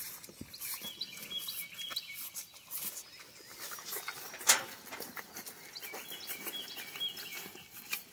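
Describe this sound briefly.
Black cattle licking and eating feed out of a plastic tub: wet licking and chewing with scattered clicks and knocks against the tub.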